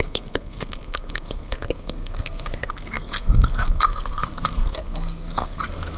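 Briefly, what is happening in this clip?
Close-miked wet mouth sounds: sticky clicks and smacks of chewing gum and lips right at a handheld recorder's microphones, scattered throughout, with a few low thumps in between.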